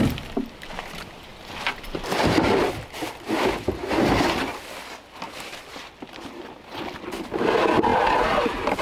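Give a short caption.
A wooden crate of split firewood and other camping gear being lifted out of a pickup bed and set down: irregular knocks and thumps of wood, logs clattering in the crate, and footsteps in dry leaves.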